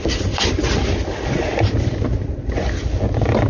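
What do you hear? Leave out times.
Short plastic clicks and scrapes as a blue ELM327 OBD-II adapter is worked into the car's diagnostic port under the dashboard, over low handling rumble.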